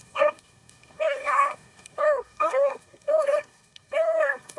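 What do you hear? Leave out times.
Beagles giving short, pitched barks while trailing rabbit scent.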